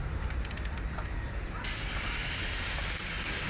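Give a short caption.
Torque wrench ratcheting on the cylinder head bolts of an Isuzu 4JG2 diesel during the first 30 ft-lb pass of the tightening sequence. Short runs of fast ratchet ticks are mixed with a few sharp single clicks, over a steady low rumble.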